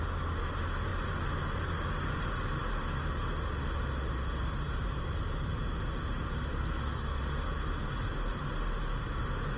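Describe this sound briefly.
Ford Fiesta 1.5 TDCi four-cylinder turbodiesel car driving at speed.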